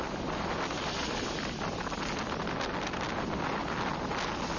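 Strong wind buffeting the microphone over the steady rush of storm waves breaking against a seafront wall and washing across the flooded promenade. The sound is loud and continuous, with brief gusts.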